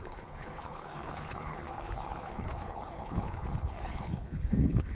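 Mountain bike rolling up a concrete road, heard from a chest-mounted camera: a steady rolling rumble with a faint hum. About four and a half seconds in, loud, uneven low buffeting hits the microphone.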